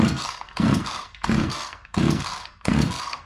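Husqvarna 455 Rancher chainsaw being pull-started with the choke set: six quick rope pulls, each a short rasping whir as the recoil starter spins the engine over. The engine does not fire; it has no compression.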